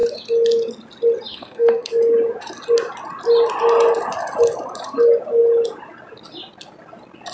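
A low, steady-pitched note repeating in short and long pulses, roughly once a second, stopping about five and a half seconds in, with light clicking throughout.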